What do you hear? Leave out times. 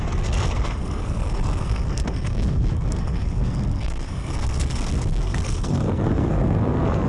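Loud, steady wind noise buffeting the camera's microphone as a downhill mountain bike descends at speed, mixed with tyres running over loose dirt and a few short knocks of the bike over rough ground.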